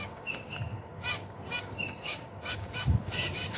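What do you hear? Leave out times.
Zebra finches chirping.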